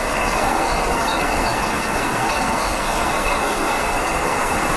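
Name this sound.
songbird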